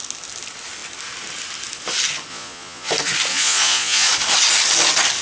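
Rolled diamond painting canvas and its cover sheet rustling and crackling as they are unrolled and smoothed flat by hand. The rustling is faint at first and gets denser and louder from about two and a half seconds in.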